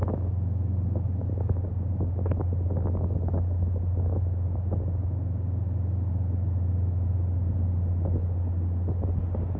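Wind buffeting the microphone in irregular gusts over a steady low rumble.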